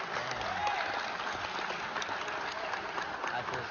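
Spectators' applause after a point in a badminton match, a dense spread of clapping with a few voices mixed in, slowly tapering off.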